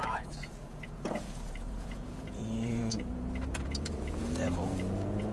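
Supercharged 3.5-litre V6 of a Lotus Evora 400 automatic, heard from inside the cabin: a low rumble at first, then, about two and a half seconds in, the engine note rises steadily as the car accelerates on a light throttle.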